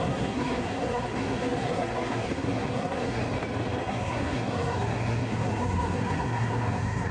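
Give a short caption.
A string of empty coal hopper cars rolling past at speed.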